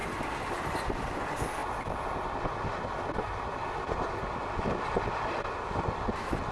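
Train running at speed, heard from the carriage window: a steady rumble of wheels on the rails with many short, irregular clicks and knocks.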